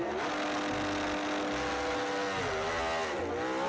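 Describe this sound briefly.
Ducati Desmosedici MotoGP racing motorcycle's V4 engine revving loudly.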